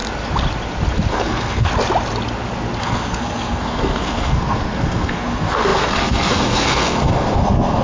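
Wind buffeting the microphone over a steady rush of water, with a louder rush of noise about five and a half seconds in.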